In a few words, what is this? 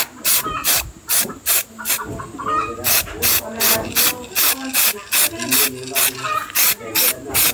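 spray can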